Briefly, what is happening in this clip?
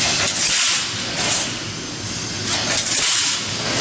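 Double-wire mesh fence welding machine running through its cycle.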